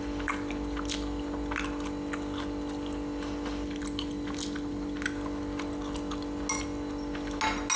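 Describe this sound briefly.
A person eating rice: a metal spoon clinking and scraping against a ceramic bowl, with chewing and small mouth clicks in between.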